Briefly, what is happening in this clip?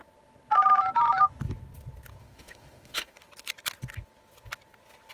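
Rubber bands being stretched and snapped around a smartphone to clamp its newly fitted display, heard as scattered short snaps and clicks of handling over a faint steady hum.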